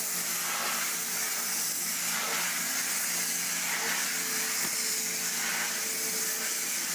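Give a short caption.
Pressure washer spraying water onto a screen-printing screen's mesh to strip the softened emulsion: a loud, steady hiss of the jet over a steady hum.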